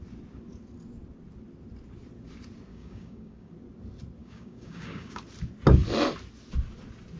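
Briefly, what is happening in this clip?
Handling noises as a stiff upholstery cover is fitted over a car-seat foam cushion on a workbench: bursts of rustling material and a few sharp knocks.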